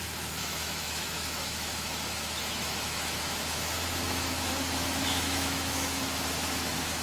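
SUV engine running under load as it tows a boat trailer up a launch ramp, a steady low hum that grows louder about halfway through.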